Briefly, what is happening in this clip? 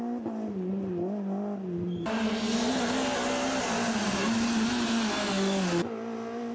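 Renault Clio Williams Group A rally car engine revving hard, its pitch climbing and dropping repeatedly through gear changes and lifts for corners.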